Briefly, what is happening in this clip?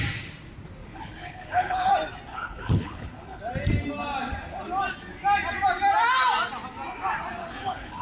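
Football being kicked and knocked around in a 5-a-side game: about ten sharp knocks of the ball off boots and the perimeter boards, in clusters, among players' shouts and calls.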